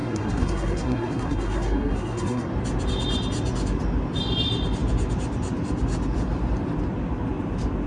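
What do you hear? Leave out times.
Felt-tip marker scratching across paper in quick, continual short strokes as an outline is coloured in.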